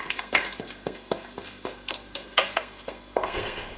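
A metal spoon knocking and scraping on a bowl and baking tin as thick cake batter is scooped into the tin: a run of light, irregular knocks, about three a second.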